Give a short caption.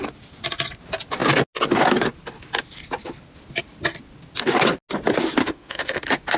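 Metal keychain clasps and split rings jangling and clinking, with small plastic items clicking as they are handled and laid out. The clinks come in irregular clusters.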